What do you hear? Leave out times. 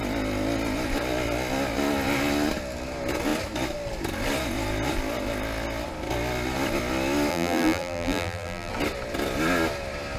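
Yamaha IT200's two-stroke single-cylinder engine revving up and down without a break as the bike is ridden hard off-road, its pitch rising and falling with throttle and gear changes. Now and then a short knock or clatter cuts through.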